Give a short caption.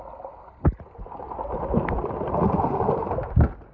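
Water splashing and sloshing as plastic toy trains go into a swimming pool.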